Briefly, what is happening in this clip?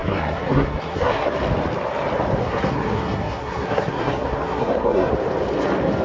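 Light helicopter flying overhead, its rotor blades chopping steadily with a rapid, even beat.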